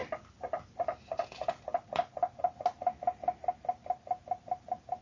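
A fast, very even ticking or squeaking, about five a second, each tick at the same pitch.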